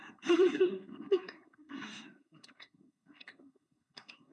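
A person breathing and chewing a jelly bean, with one louder breathy sound about half a second in, then faint mouth clicks.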